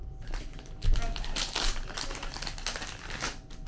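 Plastic and paper sachet packaging rustling and crinkling as coffee and tea packets are picked through and handled, with scattered clicks and a dull knock about a second in.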